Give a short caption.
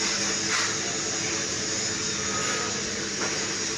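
Steady hum and hiss of room noise, with a few faint taps and scratches of a marker writing on a whiteboard.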